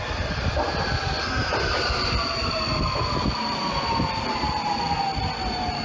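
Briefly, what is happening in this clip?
An older Communist-era metro train pulling out, its traction motor whine rising in pitch with rhythmic clicks of the wheels.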